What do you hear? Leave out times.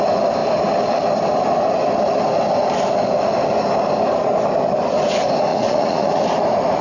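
Propane torch burners firing into a small melting furnace: a loud, steady rush of flame, with a few faint ticks.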